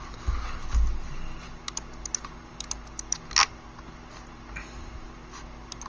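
Scattered keystrokes and clicks of someone typing on a computer keyboard, with a dull low thump about half a second in.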